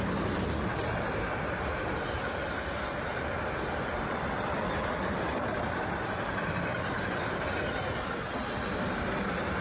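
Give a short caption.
Long freight train of car-carrier wagons rolling past close by, a steady rumble and rattle of wheels on rails.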